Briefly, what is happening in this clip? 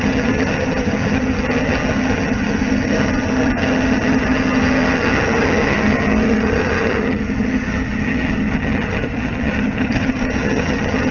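Race car engine heard on board at racing speed, its pitch climbing steadily down each straight.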